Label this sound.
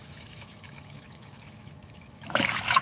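running water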